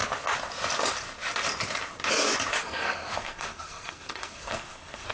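Hands rummaging and handling small objects: scattered light clicks and rustling, with a louder rustle about two seconds in.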